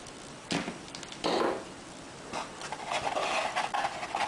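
Cardboard packaging being handled: two knocks, the second louder, then scraping and rustling with small clicks as a molded pulp tray is lifted and turned.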